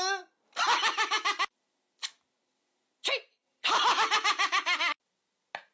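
Comic vocal noises: a brief wavering high-pitched tone, then two runs of rapid staccato laugh-like pulses, with short squeaks between them.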